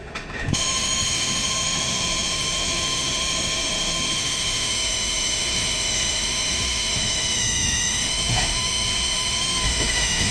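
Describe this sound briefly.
Cordless drill running steadily with a high motor whine, held overhead against the underside of a scoreboard.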